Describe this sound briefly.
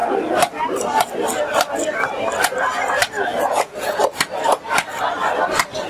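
Background chatter of several voices, with sharp clicks and cracks from a large catla carp being cut against an upright fixed blade.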